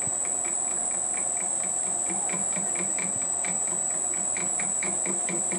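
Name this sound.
lathe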